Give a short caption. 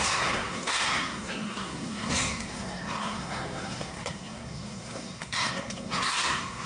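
Steel stage-frame pipes and truss sections being unloaded and dropped on the ground.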